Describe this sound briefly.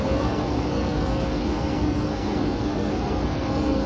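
Morgantown PRT pod, a rubber-tyred electric guideway vehicle, running along its track.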